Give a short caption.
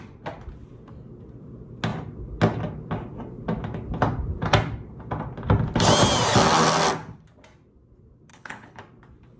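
Cordless drill driving screws into the corrugated metal panels of a raised garden bed.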